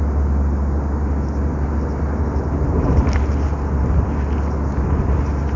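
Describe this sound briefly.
A car travelling at speed, heard from inside: a steady low rumble of road and tyre noise.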